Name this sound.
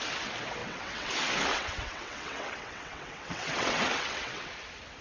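ocean waves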